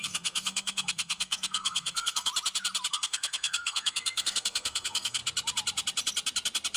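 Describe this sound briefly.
Oriental dollarbird giving its harsh call as a long, unbroken run of rapid, evenly spaced notes. A low rumble comes and goes underneath.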